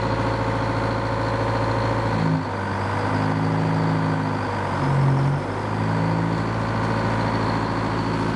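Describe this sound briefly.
The sawmill's power-unit engine idling steadily.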